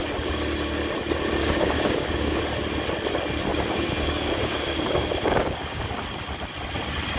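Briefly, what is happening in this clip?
Honda Tiger's single-cylinder four-stroke engine running steadily while the motorcycle is ridden along.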